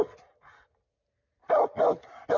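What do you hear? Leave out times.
A squirrel dog barking treed.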